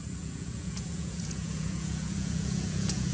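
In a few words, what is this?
vehicle engine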